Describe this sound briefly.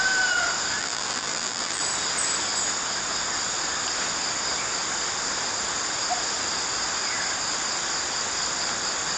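Roosters crowing several times in the distance over a steady high-pitched insect chorus.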